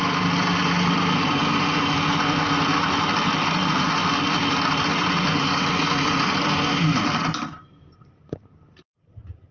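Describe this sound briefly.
Electric mixer grinder running, grinding biscuits into crumbs in its small jar.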